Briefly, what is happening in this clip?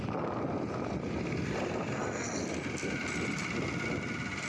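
Motorcycle on the move, its engine running steadily under a loud, even rush of wind over the microphone, with a faint wavering whine in it.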